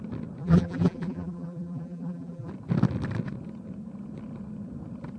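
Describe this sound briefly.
Wind rumbling on the microphone of a moving camera, with irregular louder gusts crackling over a steady low rumble.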